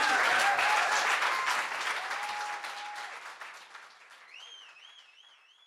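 Small seated audience applauding, with a few voices cheering; the clapping is loudest at first and dies away over about five seconds. Near the end comes a faint, repeated high warble.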